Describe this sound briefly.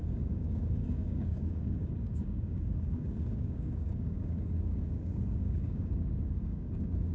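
Steady low rumble of a car's engine and tyres on the road, heard from inside the cabin while the car drives along towing a caravan.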